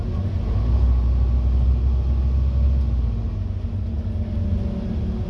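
Scania N230UD OmniCity double-decker bus's five-cylinder diesel engine and drivetrain pulling along, heard from the upper deck as a low rumble that swells for a couple of seconds about half a second in, then eases off. The bus is a very tired one.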